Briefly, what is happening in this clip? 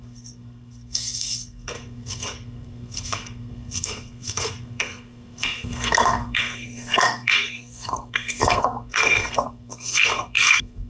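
Kitchen knife cutting through a cucumber on a wooden cutting board.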